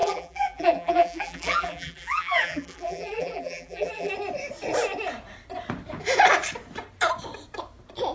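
Baby laughing in repeated bursts, with a high squeal that rises and falls a little after two seconds in.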